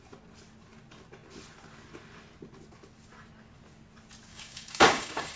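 Empty cardboard trading-card box being handled and cleared away: light rustling, then a loud cardboard thud and scrape about four and a half seconds in, followed by two smaller knocks.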